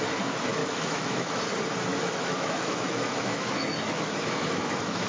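Ghost-train ride car running along its track: a steady, loud rolling rumble with a few brief high wheel squeals.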